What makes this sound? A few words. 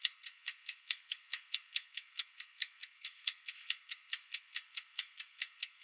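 clock ticking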